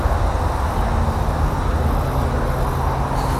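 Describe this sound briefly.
Steady low outdoor rumble throughout.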